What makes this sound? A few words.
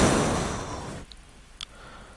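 breath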